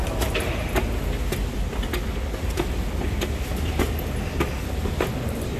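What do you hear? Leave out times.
Footsteps on stone stairs, a scatter of sharp clicks over a steady low rumble.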